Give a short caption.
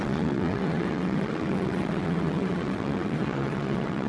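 Montreal Metro rubber-tyred AZUR train running along the station platform: a steady rumble and whir of the cars passing.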